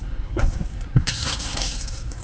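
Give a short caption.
Clear plastic bag crinkling and rustling as it is handled close up.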